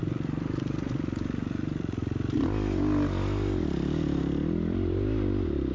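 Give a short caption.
Enduro motorcycle engine running continuously as the bike is ridden, its revs rising and falling throughout.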